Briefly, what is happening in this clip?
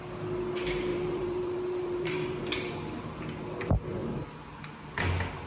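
Toilet stall partition door and its metal slide-bolt latch being handled: a run of knocks and metallic clicks.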